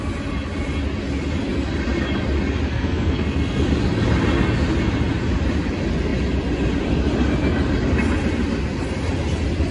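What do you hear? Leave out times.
Freight cars of a Union Pacific manifest train rolling steadily over a road crossing, a continuous low rumble with wheel clatter.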